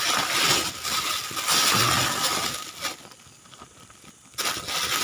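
Thin black plastic bag crinkling and rustling as it is pulled open and rice is tipped out of it. The crinkling is loud for about three seconds, then falls away to a few soft taps and clicks near the end.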